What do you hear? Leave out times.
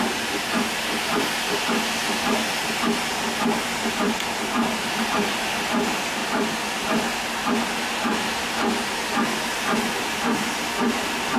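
BR Standard Class 4MT 4-6-0 steam locomotive No. 75078 working slowly.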